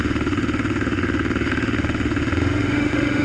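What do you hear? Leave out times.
ATV (quad) engine running steadily at low speed, heard onboard.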